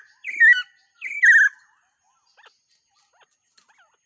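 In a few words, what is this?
partridge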